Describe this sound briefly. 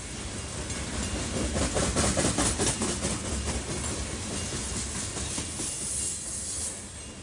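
Freight train of tank cars rolling steadily past, the steel wheels clacking over rail joints, with brief high-pitched wheel squeals now and then.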